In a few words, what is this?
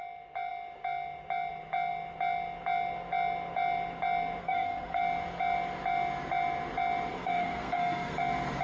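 freight train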